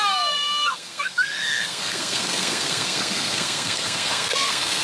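A high-pitched shout from a child lasting about a second, then a couple of short calls. After that comes a steady wash of splashing pool water with faint voices.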